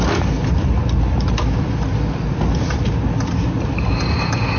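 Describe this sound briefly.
Scattered light clicks and taps of hand tools on metal while the lower radiator hose and its clamp are being worked loose, over a low steady background rumble.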